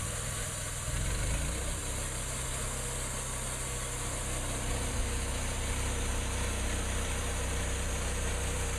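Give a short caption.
EZ Boardwalk Jr portable band sawmill cutting through a log: its small gasoline engine runs steadily under load while the band blade saws the wood.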